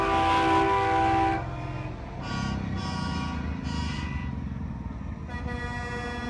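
Semi-truck air horns blasting: one long chord-like blast at the start, a few shorter toots in the middle, and another horn sounding near the end, over the low rumble of passing diesel trucks.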